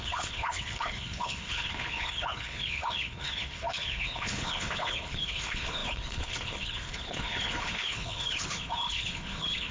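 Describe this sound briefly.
Duckling peeping continuously.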